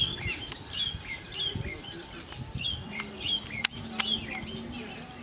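Small birds chirping over and over, several short high calls a second, with a faint low hum in the middle and two sharp clicks about four seconds in.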